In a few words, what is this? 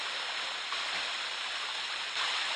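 river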